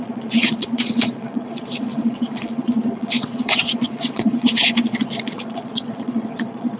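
Pokémon trading cards rustling and scraping faintly as they are slid off a stack in the hand one after another, in short irregular flicks with one sharper click partway through, over a low steady hum.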